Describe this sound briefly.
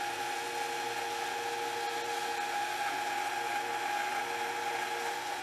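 Homemade wooden 12-inch band saw with a 1/2-inch blade resawing a wide board of solid red oak at its full resaw height: a steady cutting sound over the hum of the running saw.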